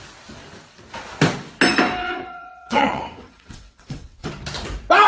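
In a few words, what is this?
scream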